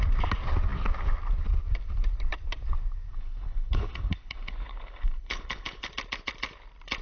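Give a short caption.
Running footsteps through grass with wind buffeting the microphone.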